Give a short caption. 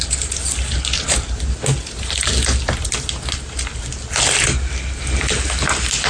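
Thick slime being kneaded, folded and pressed by hand, giving off faint, irregular sticky crackles and small snaps as it is stretched and squashed.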